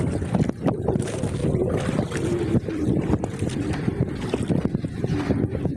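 Engine of a motorised outrigger fishing boat running steadily, with wind buffeting the microphone.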